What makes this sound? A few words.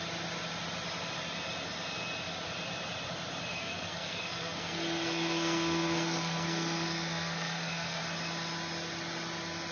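machining center spindle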